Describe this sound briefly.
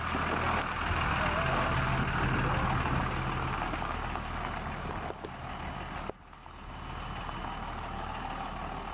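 Dodge Ram pickup truck's engine running with a steady low note as the truck is driven slowly about.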